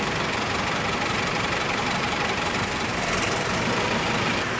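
Aerial ladder truck's engine idling steadily.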